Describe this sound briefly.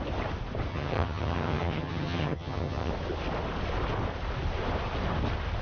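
Steady wind buffeting the microphone over rushing, splashing sea water alongside a moving boat.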